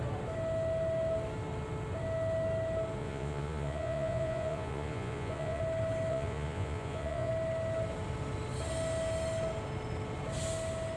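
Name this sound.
warning alarm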